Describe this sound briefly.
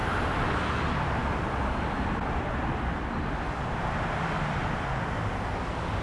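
Steady road and engine noise inside a moving taxi's cabin: a constant low rumble with a hiss of tyres and wind above it.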